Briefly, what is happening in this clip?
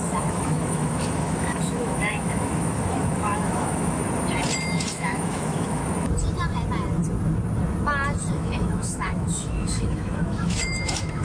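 Steady low drone of an airliner's cabin noise, with a woman talking over it.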